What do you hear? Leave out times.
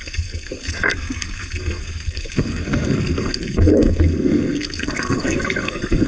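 Seawater sloshing and gurgling around a camera held at the surface and dipped underwater, heard muffled with a low rumble. Irregular splashes and knocks throughout.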